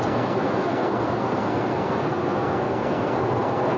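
Steady in-flight cabin drone of a Boeing 767-400ER airliner: an even, constant rush of engine and airflow noise.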